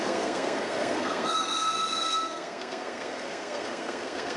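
Miniature ride-on steam train running along its track with passengers aboard: a steady rush of running noise, with a high steady tone for about a second midway. After that the sound drops as the train draws away.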